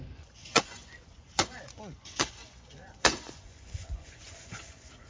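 Four sharp chops, evenly spaced a little under a second apart, each a single hard strike.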